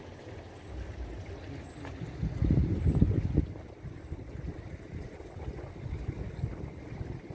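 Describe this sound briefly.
Water from a street fountain trickling and splashing over its rim into a drain grate, a steady rush.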